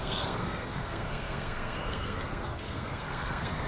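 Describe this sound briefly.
Outdoor field ambience: insects trilling steadily, with short high chirps repeating irregularly and a few brief bird chirps, over a low steady background rumble.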